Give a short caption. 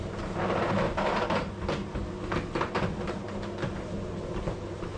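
Roller shutter garage door rising, its metal slats rattling and clicking continuously as they roll up, over a steady hum.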